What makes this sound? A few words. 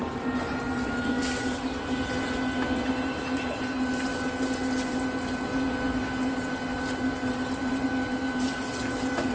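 motor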